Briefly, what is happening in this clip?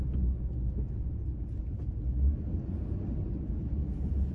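Low, steady rumble inside the cabin of a Toyota Land Cruiser Prado 120, its 1KZ-TE 3.0-litre turbo-diesel pulling it slowly over a rutted mud track, with occasional knocks as the body jolts over the bumps.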